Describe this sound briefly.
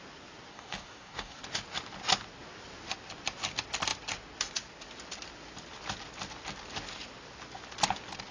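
Irregular clicks and light knocks of plastic LEGO Technic parts as the buggy model's suspension is pressed down by hand and springs back, the wheels bumping the shelf.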